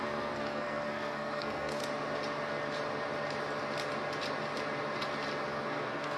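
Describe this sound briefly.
RF 600 double-chamber vacuum packaging machine running.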